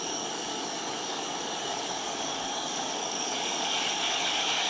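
Handheld butane torch flame hissing steadily while heating a thermal banger on a dab rig. It gets slightly louder and brighter about three and a half seconds in.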